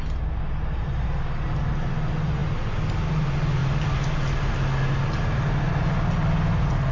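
Steady low mechanical rumble with a few faint clicks, and a short high-pitched beep near the end.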